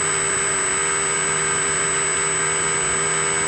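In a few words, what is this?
RC plane motor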